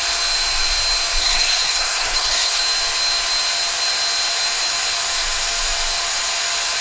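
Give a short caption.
Cordless drill running steadily with a mixing attachment, stirring epoxy resin in a plastic cup, with a steady high motor whine.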